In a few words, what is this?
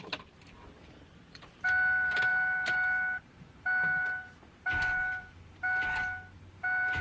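car chime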